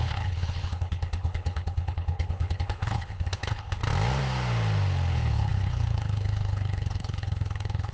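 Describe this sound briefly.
Motorcycle boxer-twin engine idling with an even low beat.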